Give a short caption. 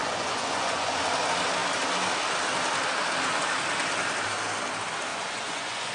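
Model freight train running along its track, its wheels and motor making a steady rolling whir.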